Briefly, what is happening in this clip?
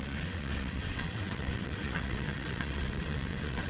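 Freight train's covered hoppers and tank cars rolling past close by, their steel wheels running on the rails in a steady rumble that holds at the same level throughout.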